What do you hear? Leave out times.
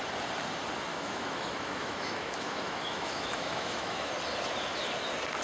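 Steady outdoor background noise, an even low rush.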